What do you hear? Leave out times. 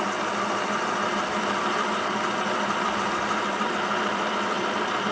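Machine spindle turning an offset boring head, its boring bar taking a light cut inside a bore in a metal part: a steady running machine sound at an even level.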